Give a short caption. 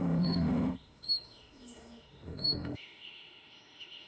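Birds chirping in short, high calls.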